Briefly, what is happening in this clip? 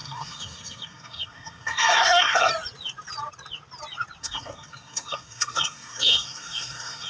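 Chickens calling.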